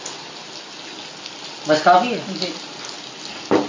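Breaded fish pieces deep-frying in a pan of hot oil: a steady sizzle. A sharp knock sounds near the end.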